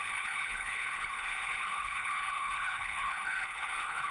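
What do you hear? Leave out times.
Rotax Max 125cc two-stroke kart engine at racing revs, heard from on board the kart. Its pitch keeps falling and climbing as the revs drop and pick up again.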